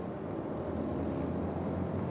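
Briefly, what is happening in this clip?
Motorcycle riding at speed on an open road.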